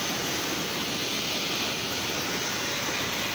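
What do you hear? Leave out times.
Helicopter running close by: a loud, steady engine and rotor noise.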